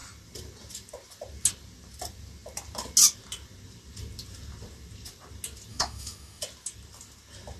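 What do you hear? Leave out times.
Small knife clicks and taps as tomatoes are cut by hand over a steel bowl: scattered, irregular ticks.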